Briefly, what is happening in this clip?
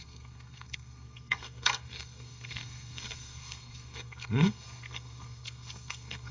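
Eating sounds close to the microphone: chopsticks clicking and scraping in a plastic bowl of jjajangmyeon, with chewing.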